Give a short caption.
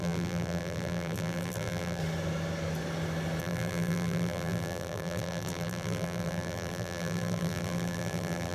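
Engine of a small tracked rice-hauling tractor running steadily while it drives loaded with rice sacks.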